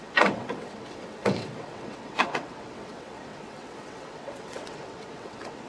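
Budgerigars moving about on wooden perches: three sharp taps or clicks about a second apart, then a few faint ticks near the end.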